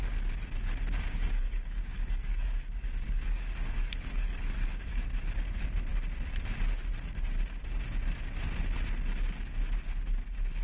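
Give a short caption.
Subaru WRX driving on a wet road, a steady rumble of road and wind noise picked up by a camera mounted outside the car. A few sharp ticks of raindrops hit the camera.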